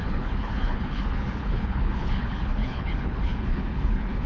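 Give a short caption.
Road and engine noise inside a small Smart car's cabin at highway speed, a steady rumble.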